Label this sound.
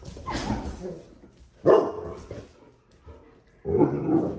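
dogs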